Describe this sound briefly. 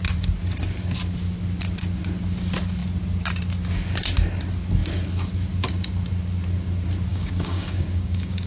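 Plastic LEGO bricks and plates clicking and tapping in irregular sharp clicks as they are handled and pressed together.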